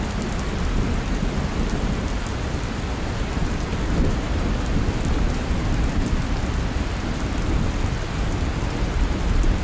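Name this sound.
thunderstorm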